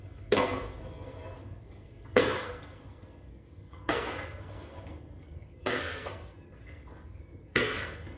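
Slotted metal spatula scooping stir-fried corn out of a wok and knocking against the pan and plate: five sharp knocks about two seconds apart, each ringing briefly.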